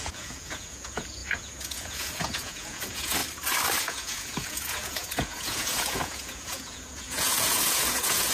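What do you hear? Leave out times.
Dry gourd vines and dried gourds rustling and crackling as they are pulled and handled on a trellis.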